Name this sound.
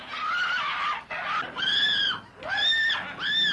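scream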